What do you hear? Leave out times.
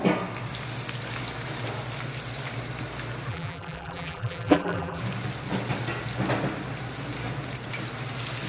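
Eggs sizzling as an omelette fries in oil in a pan, with a few sharp clicks of the spatula against the pan and a steady low hum underneath.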